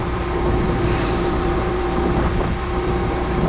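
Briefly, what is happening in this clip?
Honda CD125 twin's air-cooled parallel-twin engine running under way, with heavy wind noise on the microphone.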